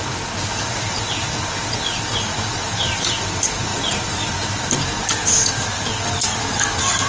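Small, sharp, wet clicks of eating by hand: chewing and fingers picking rice off a plate. Short falling bird chirps sound over a low steady hum.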